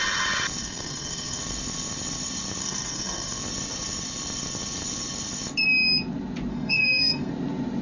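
Ultrasonic cleaner running with a horrible, loud high-pitched hiss and whine that cuts out about five seconds in as its timer runs down. Its timer then beeps twice, about a second apart, to signal the end of the cleaning cycle.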